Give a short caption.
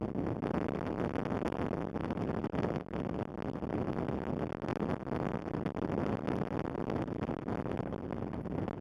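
Steady rushing noise of a moving car: wind buffeting the microphone over the rumble of the tyres and engine.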